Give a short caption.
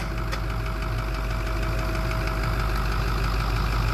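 2010 International MaxxForce 7 6.4-litre V8 turbodiesel running steadily.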